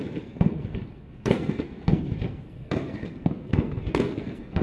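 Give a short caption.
Aerial fireworks display.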